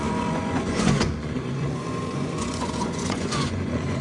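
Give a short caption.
Electric HomeMaster juicer-blender motor running steadily while beetroot and carrot are pressed down its feed tube with the pusher and shredded.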